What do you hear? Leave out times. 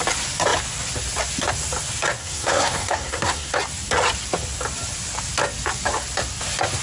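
Sliced beef, egg and chopped chili sizzling in a metal frying pan while a metal spatula stirs and scrapes through them.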